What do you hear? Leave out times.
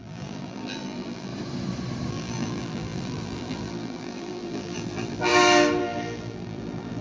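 Diesel switcher locomotive, an EMD SW1500, sounding its horn in two chords.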